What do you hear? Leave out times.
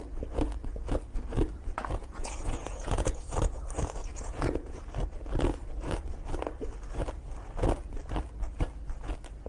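A person biting and chewing hard ice close to the mouth: dense, irregular crunching and cracking.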